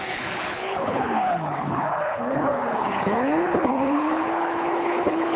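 Drift car sliding past with its tyres squealing and its engine revving, the engine note sweeping down and then back up as it goes by. A few sharp cracks come around the middle of the slide.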